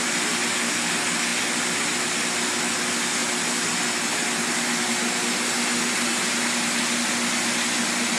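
Steady hum and even hiss of a large aquarium's filtration: the sump's pump running and water moving through the sump beneath the tank.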